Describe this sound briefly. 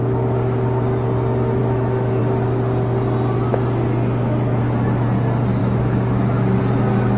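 Spray-painting equipment running: a steady mechanical drone over an even hiss of air from a paint spray gun fed by an air hose.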